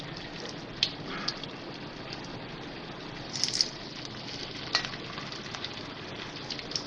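Coated surmai (kingfish) fish fingers frying in hot oil in a pan: a steady sizzling hiss with scattered small pops and crackles as another piece is slid into the oil.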